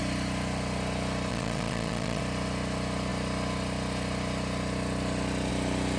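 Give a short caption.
Portable generator engine running steadily.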